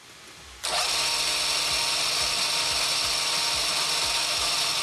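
Metal lathe starting up about a second in, then running steadily with a steady motor whine and hum as the spindle turns a collet chuck.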